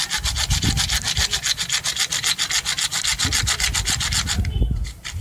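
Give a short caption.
Hacksaw cutting through a PVC water pipe: a steady run of rasping strokes, broken by a few short pauses, with low knocks as the pipe is handled.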